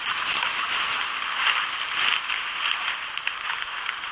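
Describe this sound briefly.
Tall dry grass and weeds rustling and crackling as someone pushes through on foot, with a few sharp snaps of stems.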